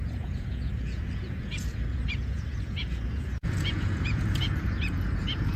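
A bird calling in short high chirps, repeated about twice a second from about one and a half seconds in, over a steady low wind rumble on the microphone.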